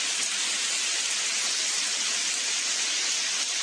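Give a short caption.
Hail mixed with heavy rain pelting down: a dense, steady hiss of hailstones striking the ground, cars and foliage.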